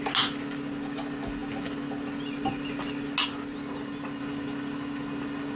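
Cutting pliers snipping the tails off nylon cable ties: two sharp snaps about three seconds apart, over a steady low hum.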